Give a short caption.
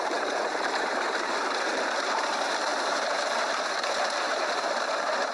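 Steady rattling mechanical noise from a small red Honda being ridden over a dirt path.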